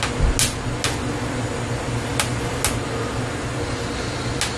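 Poblano peppers roasting directly over gas burner flames, their skins crackling with six sharp, irregular pops, the loudest about half a second in. A steady low hum runs underneath.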